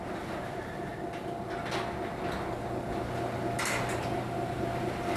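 Chamberlain belt-drive garage door opener running steadily as it lowers a sectional garage door to its newly set lower limit. A few clanks from the door and its rollers in the tracks come through, about one and a half seconds in, about three and a half seconds in and again near the end.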